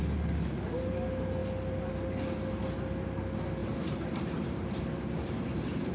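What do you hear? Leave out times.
Volvo B7RLE single-deck bus heard from inside the cabin, its inline-six diesel engine and drivetrain running steadily under way, with a whining engine note that rises and falls as it pulls away and changes gear.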